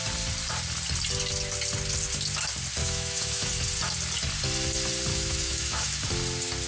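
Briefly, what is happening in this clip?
Tofu deep-frying in a wok of hot oil: a steady, dense sizzle, with an occasional clink of a metal ladle stirring against the wok.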